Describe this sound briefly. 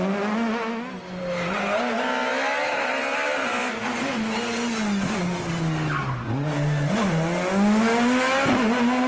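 Škoda Fabia S2000 rally car's engine revving hard through a tight section. The engine note climbs and drops again and again with each burst of acceleration, gear change and lift, with a few stretches held at a steady pitch.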